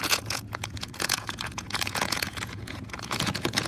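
The waxed-paper wrapper of a 1990 Topps baseball card pack crinkling and tearing as it is opened by hand: a dense, irregular run of crackles.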